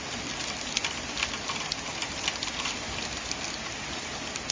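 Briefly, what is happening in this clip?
Steady rain falling, a dense patter of drops hitting a surface.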